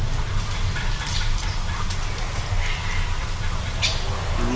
Bunny Valley, Lithuania, deer fence
Small omnis and contact mic on a fence quarding deers
October 2018